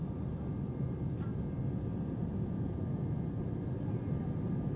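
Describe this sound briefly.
Steady in-flight cabin noise of an Airbus A320 heard from a window seat: a deep, even rumble of engine and airflow noise with a few faint steady high whines from the engines.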